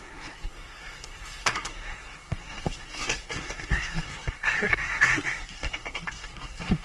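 Boots and gear knocking and scraping on a wooden ladder and plywood tower as a player climbs inside, with breathing close to the microphone.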